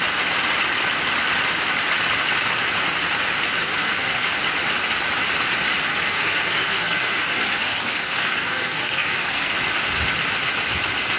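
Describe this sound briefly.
Heavy rain pouring down onto open water and reed beds, a dense, steady hiss.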